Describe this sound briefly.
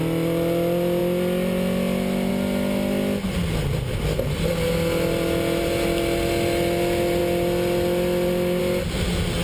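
Ford Anglia special saloon race car's engine heard from inside the cockpit, running hard under racing load.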